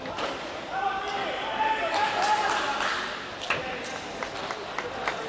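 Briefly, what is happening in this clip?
Hockey players slapping hands in a post-game high-five line.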